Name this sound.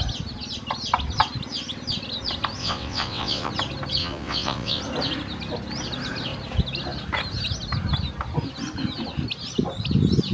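chicks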